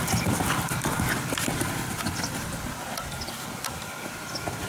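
Hoofbeats of a horse cantering on arena sand, loudest at the start and fading as it moves away. Two sharp clicks stand out later on.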